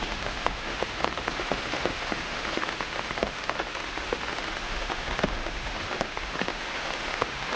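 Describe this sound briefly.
Steady heavy rain falling on a silnylon tent fly, with many small drop hits.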